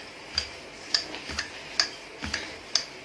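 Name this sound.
rolling pin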